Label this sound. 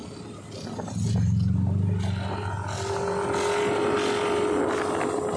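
vehicle engine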